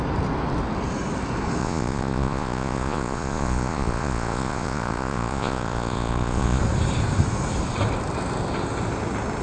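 Steady rumble of a Boeing 757's twin jet engines as the airliner comes in to land, swelling a little about six to seven seconds in.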